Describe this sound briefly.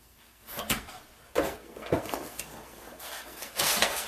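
Unpacking noise: a cardboard box and a foam tray scraping and rubbing in a run of noisy bursts.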